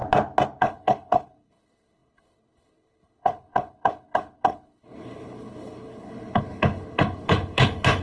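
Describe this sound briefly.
Small mallet with a yellow plastic face tapping glued wooden plugs into holes in a solid guitar body.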